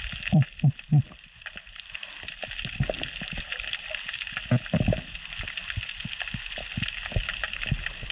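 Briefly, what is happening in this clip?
Underwater ambience on a shallow reef.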